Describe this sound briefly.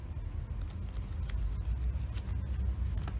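Fingers flexing and folding a white nonwoven mask filter insert, giving scattered soft crinkles and clicks.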